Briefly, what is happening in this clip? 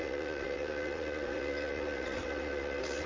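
Electric arc welding a seam on a steel sofa frame: a steady hiss with a few faint clicks over a steady machine hum with several fixed tones.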